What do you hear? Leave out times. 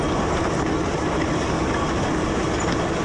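Cat D8K bulldozer's six-cylinder turbo diesel running steadily under load as its blade pushes through deep snow, with a rattling clatter from its steel tracks.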